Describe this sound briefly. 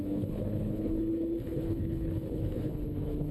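Porsche 911 Carrera S flat-six engine heard from inside the cabin, pulling hard on a track lap. Its note climbs under acceleration and drops sharply at gear changes several times, with stretches where it eases off the throttle for corners.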